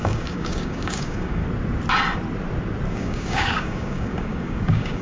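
Chef's knife slicing horizontally through a raw chicken breast on a plastic cutting board: soft squishing, with two brief swishes as the blade is drawn through the meat.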